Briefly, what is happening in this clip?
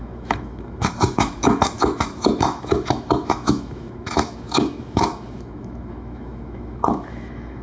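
Plastic squeeze bottle of glow-in-the-dark glue squeezed upside down, spluttering at the nozzle: several clusters of rapid sharp pops and crackles separated by pauses.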